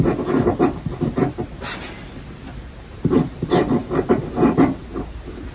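Pen tip scratching on paper as Chinese characters are written stroke by stroke: two runs of short, quick strokes with a brief pause between them.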